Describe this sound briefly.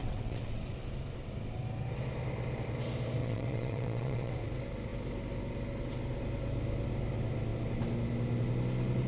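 Interior sound of a Mercedes-Benz O530 Citaro C2 city bus under way: a steady low diesel drone with road rumble.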